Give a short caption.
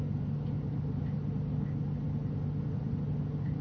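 Bench-top glassworking torch burning steadily while glass beads are heated in its flame: a constant low rush that does not change.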